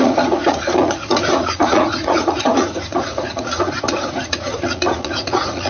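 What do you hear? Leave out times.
Steel spatula scraping and clacking against a steel kadai as diced turnip is stirred while it fries in ghee.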